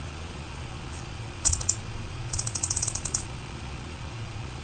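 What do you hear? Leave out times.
Computer keyboard and mouse clicks in short clusters.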